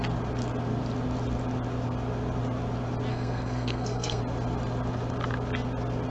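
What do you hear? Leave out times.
A steady low hum, with a few faint clicks and taps from small metal jewelry being handled.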